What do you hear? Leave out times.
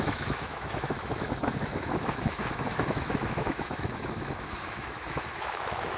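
Wind buffeting a phone microphone while skiing downhill, mixed with skis hissing over groomed snow.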